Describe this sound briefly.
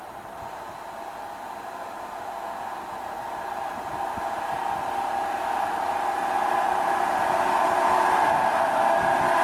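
Two diesel locomotives, BB 75095 and BB 60175, passing on the line.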